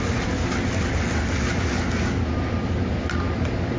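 Steady vehicle running noise: a low hum with a sharp click a little after three seconds in.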